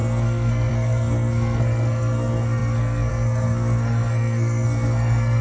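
Compressor of a Lennox packaged rooftop unit running, heard close up as a loud, steady, low electrical hum with fainter steady tones above it.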